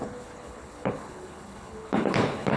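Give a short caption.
Fireworks display.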